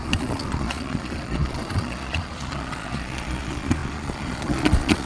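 HO-scale brass 0-4-0 tank locomotive running along the track with a boxcar in tow: a steady low rumble from its motor and wheels, with irregular light clicks throughout. The locomotive runs on replacement drive wheels and a Taiwan-made motor.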